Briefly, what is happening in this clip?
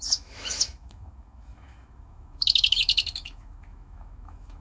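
Owlet's begging calls.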